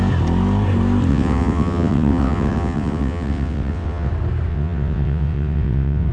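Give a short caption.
ATV engine running under changing throttle, its pitch rising and falling as the quad speeds up and slows.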